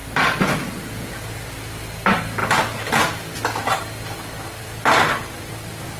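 Kitchenware knocking and clattering while food is prepared: a scattered series of sharp knocks, the loudest about half a second in and again near the end.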